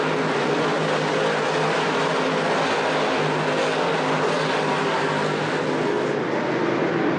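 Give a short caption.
358 small-block V8 dirt modified race cars racing around a dirt oval. Their engines blend into a steady, loud, unbroken drone.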